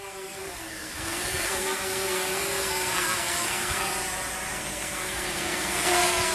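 Diesel locomotive approaching at a distance, its engine giving a steady hum with a slight swell about five and a half seconds in.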